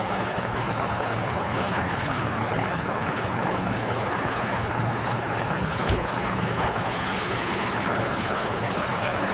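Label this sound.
traffic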